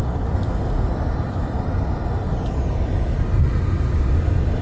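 Low, steady rumble of a car driving slowly, with engine and road noise heard from inside the cabin.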